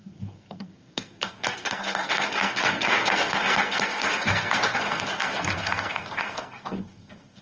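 Audience applauding. A few scattered claps about a second in swell into full applause with some sharp single claps standing out, then die away about seven seconds in.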